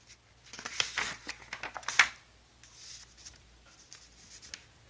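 Paper instruction sheet rustling and crinkling as it is handled: a burst of crackles about a second in, lasting a second and a half, then fainter scattered rustles.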